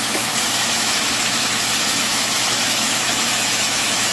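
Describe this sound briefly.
Steady sizzling hiss of chopped tomatoes and onions cooking in a stainless steel pot, over a steady low hum.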